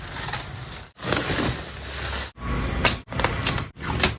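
Outdoor rumble and hiss in several short clips joined by abrupt cuts.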